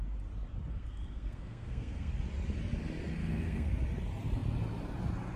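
A vehicle passing by: its noise swells from about one and a half seconds in and eases off near the end, over a low rumble of wind on the microphone.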